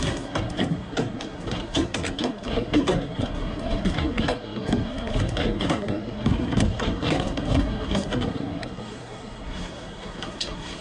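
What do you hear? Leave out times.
Metallic clicks and rattles of a key being worked in a keyed door-knob lock cylinder, with the keys on the ring jangling, over a steady low hum.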